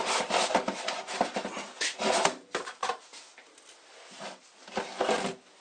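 A blue plastic tool case scraping and rubbing as it slides out of its cardboard box, then a few knocks as it is set down and turned over on a wooden workbench.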